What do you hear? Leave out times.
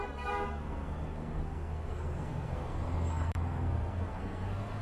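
City street traffic: vehicle engines running and tyres passing.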